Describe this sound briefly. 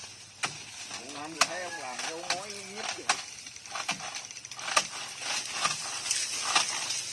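Twigs and dry brush snapping and crackling in sharp, irregular cracks as branches and bamboo debris are hauled and pulled apart by hand, over a steady high hiss.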